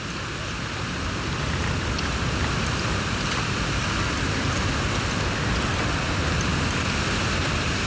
Aglonas basilica, Latvia, wind
strong winds in Aglonas basilica place. mics hidden under the shrubs